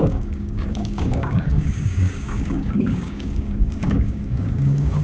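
Water slapping and lapping against a boat hull over a steady low hum. Scattered small clicks and knocks come from a conventional fishing reel being cranked.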